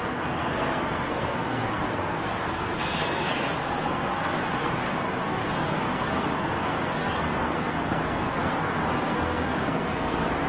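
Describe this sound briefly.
Kobelco crawler excavator's diesel engine running steadily while it holds and positions a concrete pile.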